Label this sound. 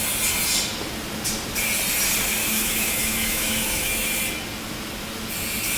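machinery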